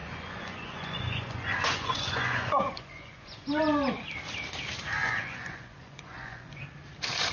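A crow cawing twice about a second apart, the first call falling steeply and the second rising then falling. A sharp click comes just before the first call.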